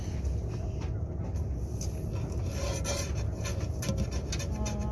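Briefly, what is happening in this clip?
Steady low rumble of a KTX train carriage's interior.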